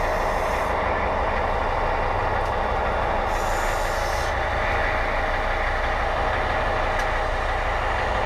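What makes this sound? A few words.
polishing tool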